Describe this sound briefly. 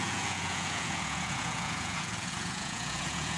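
Tractor diesel engine running under load while its PTO-driven rotary implement churns through banana stalks and soil, a dense chopping and grinding over the engine note. The engine pitch dips and recovers a few times as the load changes.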